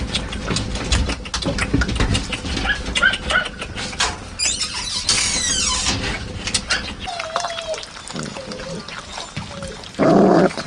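Rottweiler puppies eating raw fish together: dense wet chewing, smacking and licking clicks, a thin wavering puppy whine, then two short loud puppy cries near the end.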